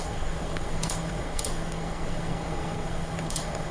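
A handful of faint computer mouse clicks, spaced irregularly, over near-silent room tone.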